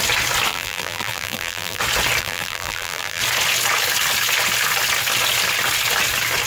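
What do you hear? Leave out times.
Hot oil sizzling and crackling as panko-breaded ground-chicken patties deep-fry in a pan: a steady hiss with many small pops.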